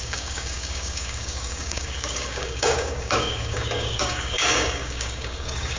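Curry simmering in a stainless steel kadai with a steady faint hiss, stirred with a ladle that scrapes and knocks against the pan four or five times in the second half. The loudest scrape comes about four and a half seconds in.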